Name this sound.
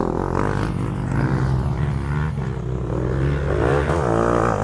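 motorcycle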